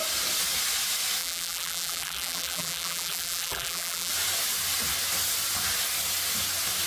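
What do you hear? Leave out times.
Vegetables frying in hot oil in a wok, a steady loud sizzle, with a few light knocks and scrapes of a spatula stirring them.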